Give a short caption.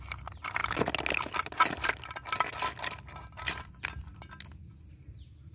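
Snails and water tipped from a metal pan into a red plastic colander: water splashing through and the shells clattering against each other and the plastic.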